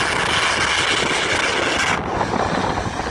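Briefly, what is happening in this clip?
Off-road 4x4 engines working through deep snow.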